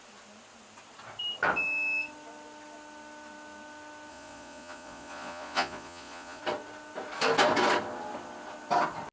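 Stopped tram's cab equipment: a click and a short high beep, then a steady mechanical hum for about five seconds, then a loud clatter near the end.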